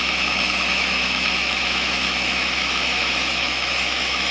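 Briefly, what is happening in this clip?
Biltema PO150A dual-action (eccentric orbital) car polisher running steadily with its foam pad pressed on painted sheet metal, a loud, even whine with a strong high hum, during a finishing pass with fine polish on a soft pad to remove haze.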